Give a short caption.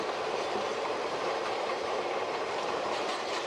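St. Louis Car Company R42 subway cars running at speed on elevated track.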